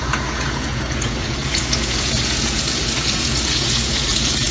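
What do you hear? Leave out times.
Hot oil in a karahi sizzling and crackling around a ball of ground maash (urad) dal batter frying into a dahi bara.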